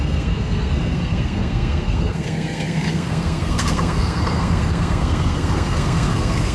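Steady background noise of a large warehouse store: a low hum and rumble, with a single click about three and a half seconds in.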